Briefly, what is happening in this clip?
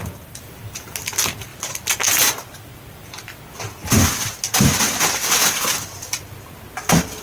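Clear plastic wrapping crinkling and tearing in bursts as a replica wrestling championship belt is unwrapped and handled, with a couple of sharp knocks.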